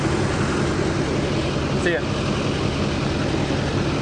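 A Duramax diesel pickup engine idling steadily.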